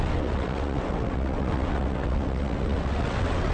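Wind buffeting the microphone over the rushing wash of a boat's wake while under way at sea, with a steady low rumble underneath.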